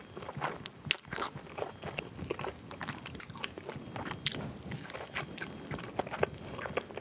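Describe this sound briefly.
Bites and chewing crunches of a fried Busan fishcake roll wrapped around rice cake (tteok-mari), with many irregular crisp clicks throughout.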